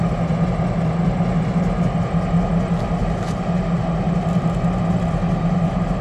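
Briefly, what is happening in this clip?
Diesel-electric locomotives running with a steady engine drone as they move along the sidings.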